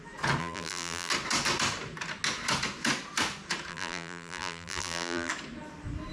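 Irregular plastic clicks and knocks from hands handling the HP LaserJet Pro M428dw's pulled-out paper tray, quick and clustered, with the loudest knocks about a second in and about five seconds in.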